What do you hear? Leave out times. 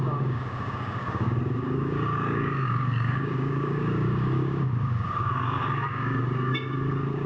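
Motorcycle engine running steadily while riding, its note dipping and rising slightly a few times with the throttle, over a constant hiss of wind and road noise.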